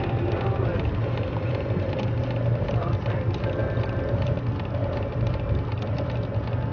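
A boat's motor running steadily with a constant low hum, under a wash of water and wind noise.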